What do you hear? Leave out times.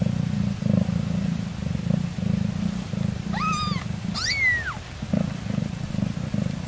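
Mother cat purring steadily while she is giving birth. Over it come four short, high squeaky mews from the newborn kitten.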